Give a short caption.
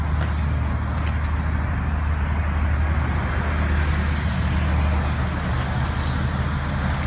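Steady low motor hum with a constant background wash of noise, like vehicle traffic, unchanging throughout, with a few faint ticks.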